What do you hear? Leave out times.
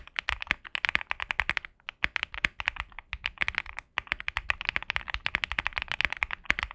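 QK65 mechanical keyboard with lubed MMD Cream linear switches on a POM plate, no case foam, and GMK keycaps, being typed on fast and continuously.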